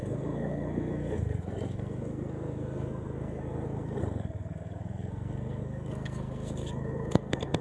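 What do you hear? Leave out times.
Motorcycle engine running at low speed on a rough dirt track, its pitch stepping up and down a few times as the throttle changes.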